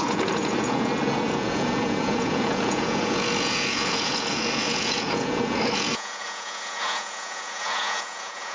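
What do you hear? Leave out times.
Drill press boring a 7/16-inch twist bit into a solid mahogany ball.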